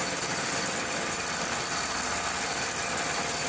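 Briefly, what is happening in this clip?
Hightex programmable pattern sewing machine running steadily, stitching a programmed pattern through heavy material clamped in its moving frame.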